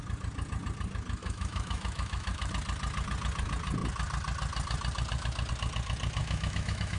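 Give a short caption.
Ursus C-330 tractor's two-cylinder diesel engine running with a steady, even beat as the tractor pulls away.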